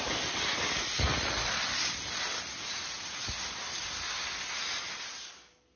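Oree Laser CNC fiber laser cutting corrugated sheet metal: a loud, steady hiss from the cutting head's gas jet, with two short low thumps, stopping abruptly near the end as the cut finishes.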